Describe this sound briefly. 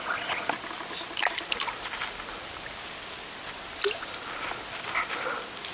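Small pebbles clicking and clacking as they are picked up from the gravel and tossed into shallow lake water, in irregular single knocks with a few louder, sharper clacks spread through.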